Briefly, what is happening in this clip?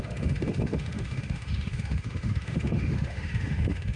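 Goats and sheep of a grazing herd bleating.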